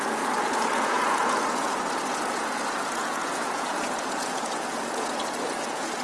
Pleasant St, Ithaca, NY, USA - Light hail
Light hail recorded on a back porch which ceases roughly 40-60 seconds in. Distant traffic ambience throughout.
Recorded with a Sennheiser ME 66